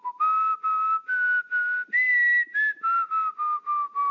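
A person whistling a short tune: about a dozen clipped notes that step up in pitch to a high held note a little past two seconds in, then step back down note by note.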